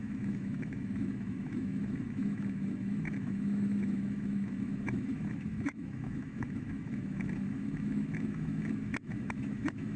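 Engine of yellow hydraulic heavy equipment running steadily close by, a low drone. Sharp clicks and knocks come through now and then, several in quick succession near the end.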